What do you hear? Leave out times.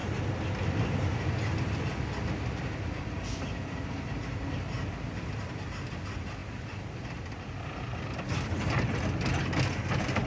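Inside the cab of a moving sugarcane truck.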